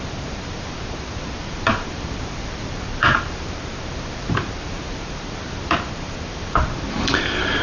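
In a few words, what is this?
screwdriver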